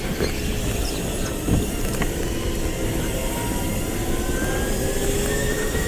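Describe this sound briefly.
Go-kart motor running hard down a straightaway, its pitch climbing slowly as the kart gains speed, with two brief dips, over a steady rush of noise.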